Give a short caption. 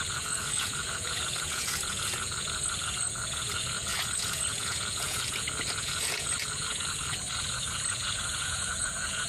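Night chorus of frogs and insects in the jungle.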